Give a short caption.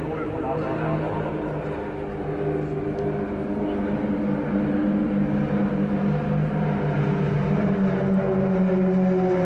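A formation of four Extra 330LX aerobatic aircraft flying overhead, their piston engines and propellers droning with several overlapping tones.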